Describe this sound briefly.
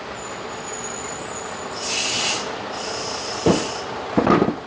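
Heavy lorry's air brakes: a thin high brake squeal.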